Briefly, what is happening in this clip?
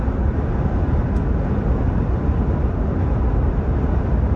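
Steady road and engine noise heard inside a moving car's cabin.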